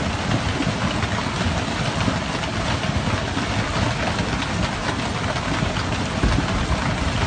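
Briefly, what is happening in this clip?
Hailstorm: hail and rain pelting down in a strong wind, a dense patter of impacts.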